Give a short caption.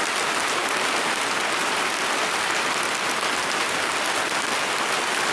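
Steady rain falling, an even hiss of drops that keeps on without a break.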